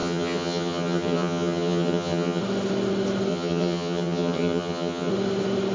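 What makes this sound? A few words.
microwave oven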